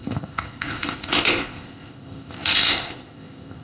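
Socket ratchet clicking as it is worked back and forth on the centrifugal oil filter nut of a Hawk DLX 250 engine. A few light metal clicks come first, then a quick run of ratchet clicks near the end. The nut is turning the engine over with it, so it will not tighten.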